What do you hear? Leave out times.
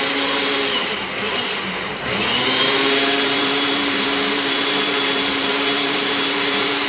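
Personal bullet-style blender motor running at high speed, blending chopped seasonings and olive oil.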